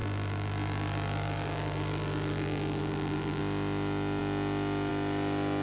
Soundscapes > Other
Pulsing Wave
Electromagnetic recording using SOMA and zoom h2n.
SOMA, pulsating, electrical, noise, appliance, drone, electromagnetic, hum